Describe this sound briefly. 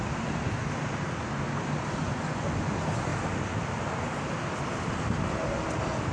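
Road traffic on a multi-lane city street: a steady rush of passing cars.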